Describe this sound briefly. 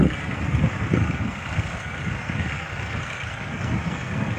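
Massey Ferguson tractor engine running faintly as it pulls a loaded trailer, under a steady hiss.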